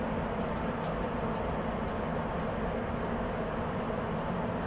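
Running noise of a Sapporo Municipal Subway 8000 series train (Toshiba IGBT-VVVF, rubber-tyred), heard from inside the car as it runs at a steady speed through the tunnel. The noise holds level, with no change in pace.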